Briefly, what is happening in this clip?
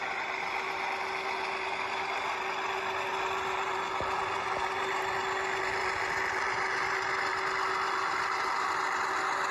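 Model CN ES44 and Dash 8 diesel locomotives pulling a train, with a steady diesel engine sound and running noise.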